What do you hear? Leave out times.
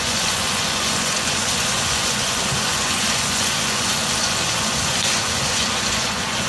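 Rawon spice paste with lemongrass and galangal sizzling steadily as it is sautéed over a turned-up flame in a non-stick wok, stirred with a silicone spatula.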